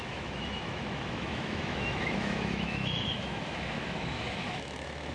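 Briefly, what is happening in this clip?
Busy street traffic: engines of buses, cars, motorcycles and three-wheeled auto-rickshaws running and passing, with several short horn toots.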